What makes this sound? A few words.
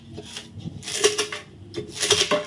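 scissors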